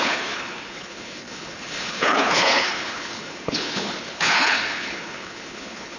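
Sharp metal clanks from the steel swing arms and carriage of a Stenhøj two-post car lift being handled, about five knocks spread over the few seconds, each ringing out and echoing in the large hall.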